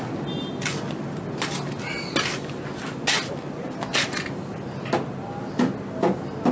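Cloth towel being swung and slapped against an old CRT television and its table to dust it off: a series of sharp slaps and flicks, several of them loud.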